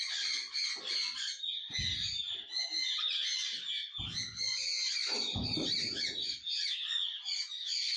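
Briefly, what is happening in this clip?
Many caged birds in a breeding aviary chattering, chirping and squawking without a break.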